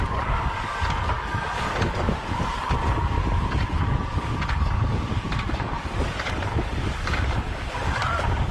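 Wind buffeting the microphone over rushing, splashing water as a dragon boat is paddled at racing pace.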